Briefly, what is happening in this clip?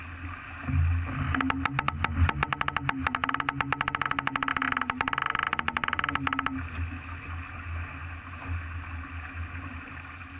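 Steady rushing wind and water noise aboard a Farr 40 racing sailboat under way.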